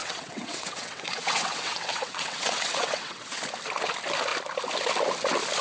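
A dog wallowing in a shallow muddy stream, with irregular splashing and sloshing of water and mud.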